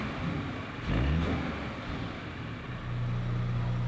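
Mercedes C300's 2.0-litre turbocharged four-cylinder engine being revved while stationary: a short rev about a second in, its pitch rising and falling, then held at a steady speed from about three seconds in.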